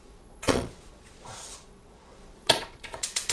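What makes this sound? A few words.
gas stove igniter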